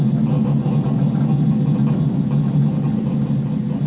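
Steady low rumble of a moving train, running evenly with no break.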